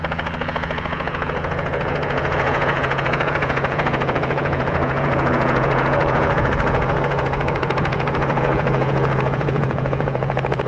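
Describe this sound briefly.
Robinson R44 Raven II helicopter hovering low, its rotor and six-cylinder Lycoming piston engine making a steady drone with a deep hum underneath.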